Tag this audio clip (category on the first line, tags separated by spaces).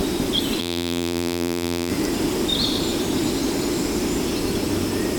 Soundscapes > Nature
raspberry-pi modified-soundscape sound-installation phenological-recording field-recording weather-data nature Dendrophone natural-soundscape soundscape data-to-sound artistic-intervention alice-holt-forest